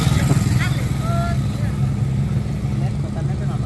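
Small four-stroke engine of an underbone motorbike running steadily close by, a low even hum, with a few brief voices about a second in.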